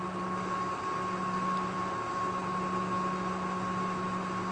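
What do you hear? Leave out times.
Air-cooled overclocking test-bench PC running as it reboots and boots: a steady electrical and fan hum with a constant high-pitched tone, and a lower hum that drops out briefly several times.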